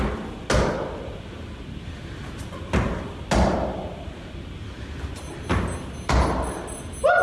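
Thuds of hands and feet landing on a rubber exercise mat during burpees, coming in pairs about half a second apart, three pairs roughly three seconds apart. Near the end a short pitched sound is the loudest thing.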